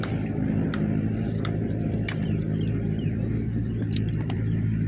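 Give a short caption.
A steady low engine drone with scattered small ticks and drips of water as fish are worked out of a wet gill net.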